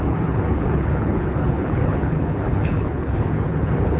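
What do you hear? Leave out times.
Steady cabin noise of an airliner in flight: a dense, even hum and rush of engines and air, strongest in the low end.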